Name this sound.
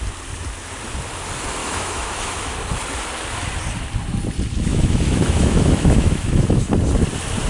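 wind noise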